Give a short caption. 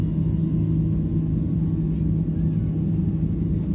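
Jet airliner's turbofan engines spooling up to takeoff power, heard inside the cabin.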